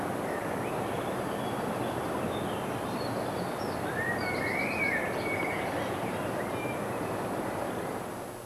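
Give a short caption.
Outdoor river ambience: a steady rush of flowing water.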